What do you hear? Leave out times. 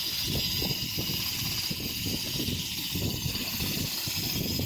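Richpeace non-stop automatic sewing machine running, its sewing head stitching a quilted pattern: a steady high hiss over an uneven low mechanical rumble.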